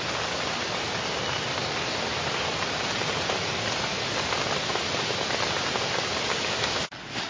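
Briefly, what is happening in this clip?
Steady rain falling on the lake and bankside, an even, dense hiss.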